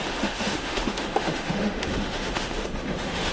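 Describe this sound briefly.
Dry leaf litter and brush crunching and rustling under a moving mountain bike, in irregular swells.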